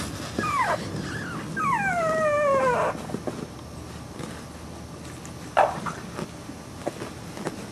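Young boxer puppy whimpering: a short whine and then a longer one about a second long, each falling in pitch, in the first three seconds. A sharp knock at the very start and another about six seconds in.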